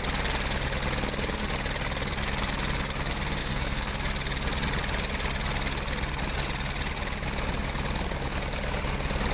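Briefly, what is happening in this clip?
Eurocopter AS 550 C2 Fennec helicopter running on the ground with its main rotor turning: a steady high turbine whine over the rapid low beat of the rotor blades.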